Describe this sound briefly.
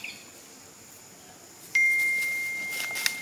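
Forest ambience.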